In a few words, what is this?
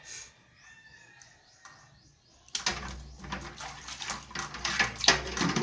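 dishwater splashing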